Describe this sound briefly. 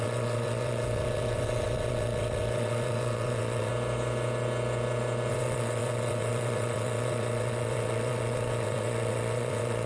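Espresso machine pump humming steadily while pulling a shot through a bottomless portafilter.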